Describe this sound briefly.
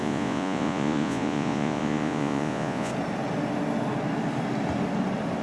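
Cat 320CL tracked excavator's diesel engine running steadily under load as it digs and swings bucketloads of earth into a dump truck.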